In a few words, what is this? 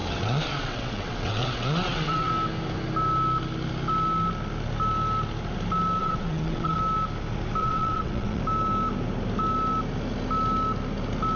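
backup alarm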